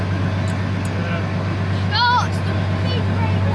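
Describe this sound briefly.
Speedboat engine running at a steady low drone while the boat cruises slowly. Over it come short, loud calls of people's voices, rising and falling in pitch, several times.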